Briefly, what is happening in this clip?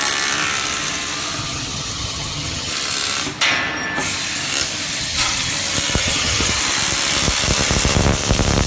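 YAG laser cutting machine cutting copper sheet: a loud, steady hiss from the cutting head's gas jet and the cut, over a steady machine hum, with two patches of low rumbling along the way.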